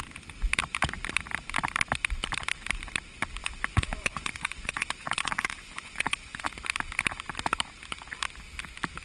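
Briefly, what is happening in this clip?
Heavy rain and footsteps through soaked grass.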